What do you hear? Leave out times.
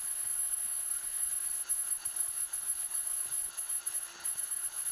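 Cordless hand drill turning a carbide annular cutter through a steel plate at low speed, the motor whining steadily under load with a high, steady whine from the cut.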